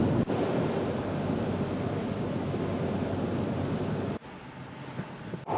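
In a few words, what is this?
wind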